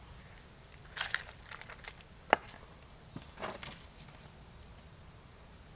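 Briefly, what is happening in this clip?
Soft clicks and rustles of gloved hands handling a small plastic nursery pot and wooden chopsticks on a plastic tray.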